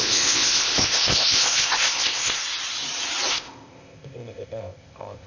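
Compressed-air blow gun blasting sanding dust off a sanded, body-filled car fender ahead of primer: a loud, steady hiss that cuts off suddenly about three and a half seconds in. Faint voices follow.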